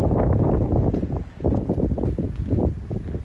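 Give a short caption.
Wind buffeting the microphone in uneven gusts.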